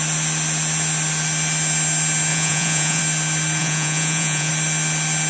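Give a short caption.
Desktop CNC router's spindle running steadily while its bit mills traces into a copper-clad PCB blank.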